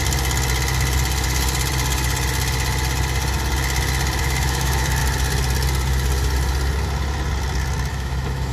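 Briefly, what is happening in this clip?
Caterpillar hydraulic excavator's diesel engine running steadily as it digs and swings.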